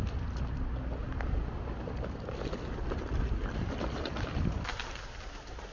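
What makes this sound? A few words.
wind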